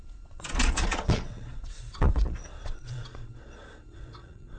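A short burst of rustling clatter, then two sharp bangs about a second apart, the second the loudest, with the knock of wood or a door; a faint low tone follows.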